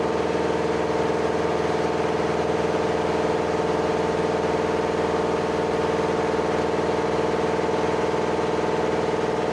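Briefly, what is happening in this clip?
A machine engine running steadily, a constant drone that does not change in pitch or level.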